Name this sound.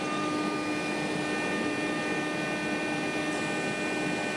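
CNC router spindle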